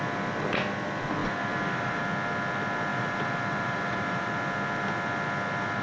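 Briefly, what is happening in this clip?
Steady electrical hum and hiss from the recording setup.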